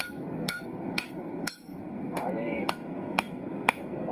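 Blacksmith's hand hammer striking an orange-hot iron bar on a chain-wrapped anvil, about two blows a second with a short pause near the middle; each blow leaves a short ring.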